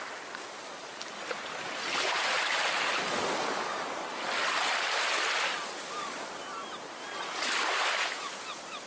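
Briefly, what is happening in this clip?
Ocean surf.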